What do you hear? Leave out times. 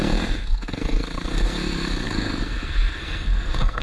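Dirt bike engine revving up and down as the bike is ridden hard along a rough trail, heard close from the rider's helmet camera.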